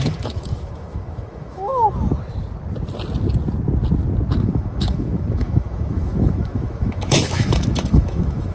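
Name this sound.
vacuum powerhead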